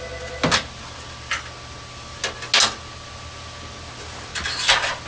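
Hands handling parts inside an open gas furnace cabinet: a few sharp clicks and knocks, the loudest about three seconds in, and a short rattle about five seconds in, over a faint steady hum.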